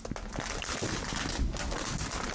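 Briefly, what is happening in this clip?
Thin plastic foil wrapping crinkling and rustling as it is handled, slit open and pulled off.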